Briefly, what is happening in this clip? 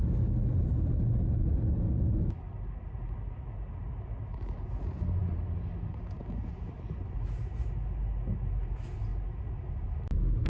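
Car moving along a road, heard from inside the cabin: a steady low road and engine rumble.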